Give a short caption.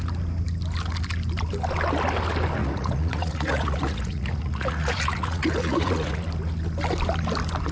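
Kayak paddle strokes dipping and splashing in calm lake water, with a steady low hum underneath.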